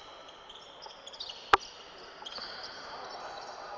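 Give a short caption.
Basketball game on a hardwood court: the ball thudding as it is bounced, passed and dribbled, with sneakers giving short high squeaks on the floor.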